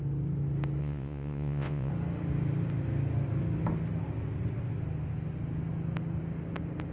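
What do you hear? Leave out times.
A steady low mechanical hum, with a few faint sharp clicks scattered through it.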